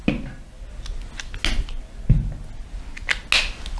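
Marker pen on a whiteboard: scattered short taps and squeaky strokes as writing goes on, with a sharp click about three and a half seconds in.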